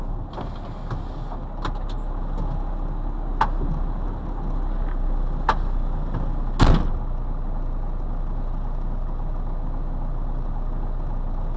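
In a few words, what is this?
truck engine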